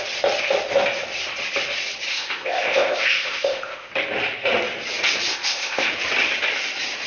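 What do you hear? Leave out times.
Rough rubbing and scraping as a metal motorcycle mudguard is scrubbed by hand in a basin of water.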